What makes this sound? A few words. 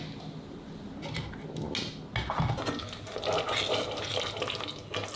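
saucepan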